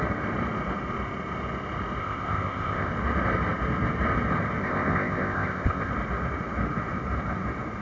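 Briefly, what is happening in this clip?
Honda motorcycle engine running steadily while riding along a city street, mixed with wind and road noise, with no clear gear changes or sharp revving.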